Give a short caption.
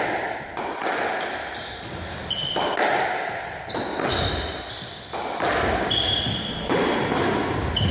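Squash rally.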